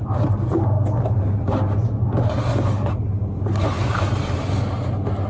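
Cardboard box being handled and turned on a wooden tabletop: light knocks and taps, with two longer scrapes around the middle.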